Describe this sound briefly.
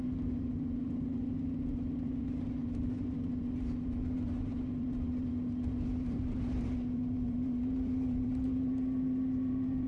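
Volvo B7RLE single-deck bus with a ZF automatic gearbox, heard from inside the passenger saloon on the move: a loud steady drivetrain drone over low road rumble.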